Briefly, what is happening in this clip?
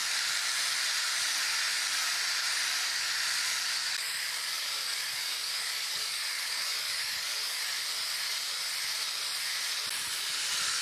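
Handheld electric angle grinder with a foam-backed sanding pad sanding a wooden knife handle: a steady, high hiss of the motor and abrasive on wood.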